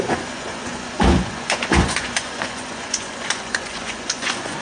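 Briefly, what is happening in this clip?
Small van idling while people move around it on foot, with scattered clicks and scuffs.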